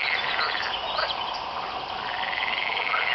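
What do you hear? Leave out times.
Insects chirring steadily, with a fast even ticking.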